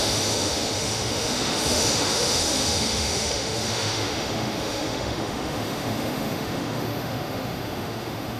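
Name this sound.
subway train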